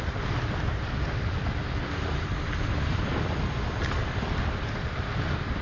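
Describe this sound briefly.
Wind buffeting the microphone: a steady low rumble that never lets up.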